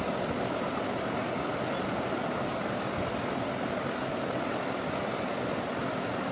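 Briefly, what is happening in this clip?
Steady background noise: an even hiss with no distinct events.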